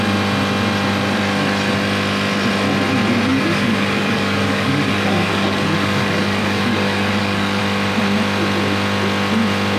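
AWC 100-watt laser etcher powered up and idling, its laser head not yet moving: a steady electric hum with many evenly spaced overtones.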